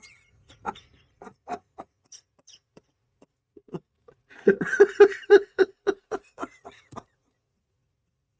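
A man laughing hard in short, separate breathy bursts. They start sparse, build to a quick run of louder pulses past the middle, then stop.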